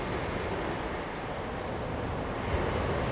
Birds singing, Traffic Sound
Zoom H2n MS +XY